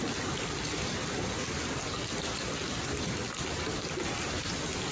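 Bacon and embutido frying in bacon fat in a nonstick pan: a steady sizzle with small crackles, and a few light clicks of tongs against the pan.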